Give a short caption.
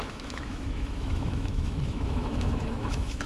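Mountain bike riding fast downhill on a dirt trail: a steady rumble of tyres and rushing wind on the microphone, with frequent sharp clicks and rattles from the bike over bumps.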